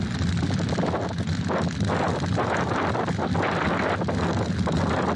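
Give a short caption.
Wind buffeting the microphone of a bike-mounted iPhone while a mountain bike rides a rough dirt road, with a constant rumble and many quick knocks and rattles as the bike and mount jolt over the ruts.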